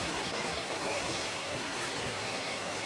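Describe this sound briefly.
EF210 electric locomotive and its container wagons passing close by: a loud, steady rumble of steel wheels on rail with scattered sharp clacks.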